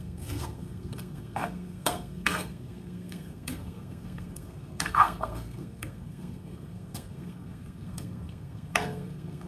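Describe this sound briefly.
Metal ladle clanking and scraping against a large metal wok as chicken adobo in its sauce is stirred. About seven sharp clanks are spread through.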